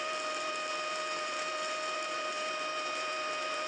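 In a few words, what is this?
welding arc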